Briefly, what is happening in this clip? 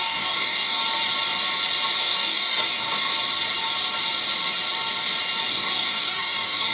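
Fidget spinner on new SKF ball bearings whirring as it coasts freely, a steady whir and hiss that slowly fades as it spins down.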